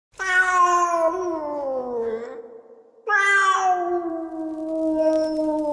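A domestic cat meowing twice: two long meows, each sliding down in pitch, the second one longer.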